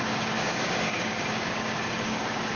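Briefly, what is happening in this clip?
Large farm tractor's diesel engine running steadily under load while pulling a disc harrow through a field.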